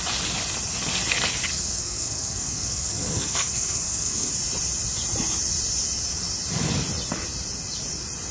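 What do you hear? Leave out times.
Steady high outdoor hiss with a few faint, brief rustles and soft knocks.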